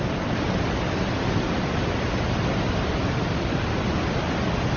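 Waterfall pouring into a plunge pool close by: a loud, steady, unbroken rush of water.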